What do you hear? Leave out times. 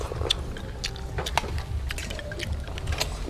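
Chopsticks and spoons clicking against ceramic bowls at a shared meal: a scatter of light, irregular clinks of tableware over a low, steady rumble.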